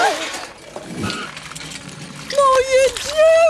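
A soft wet splat as something lands in a frosted cake, then voices crying out in dismay, ending in one long drawn-out cry.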